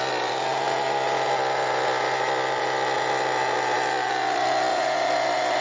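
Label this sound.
nitro RC engine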